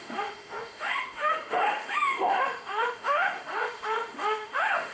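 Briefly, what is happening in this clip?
Litter of newborn golden retriever puppies squeaking and whining.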